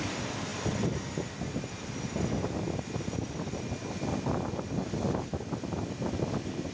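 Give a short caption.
Steady machine noise from a running CNC lathe cell with its coolant spraying, with a faint high whine.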